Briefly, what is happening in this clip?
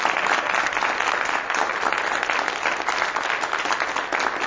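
Applause from a large crowd, a dense, steady clatter of many hands clapping.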